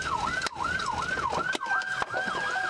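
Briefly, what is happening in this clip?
Police car sirens in yelp mode.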